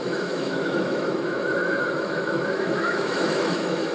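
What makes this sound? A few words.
rumble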